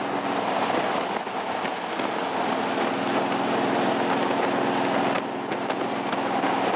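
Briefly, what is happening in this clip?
Open hot rod's engine running steadily at cruising speed.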